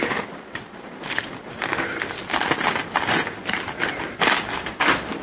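Small wooden game pieces being tipped back into a thin plastic zip-lock bag. The plastic crinkles and the pieces click lightly against each other, in a string of short, soft rustles and clicks.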